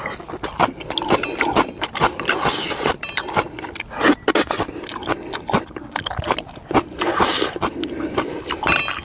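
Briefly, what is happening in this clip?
Close-up eating sounds: chewing and crunching, with a few louder slurps of rice-cake soup (tteokguk) from a spoon.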